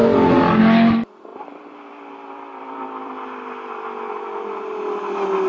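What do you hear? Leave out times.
Audi R8's V10 engine through a sports exhaust, running hard at high revs as the car comes toward the camera and growing very loud.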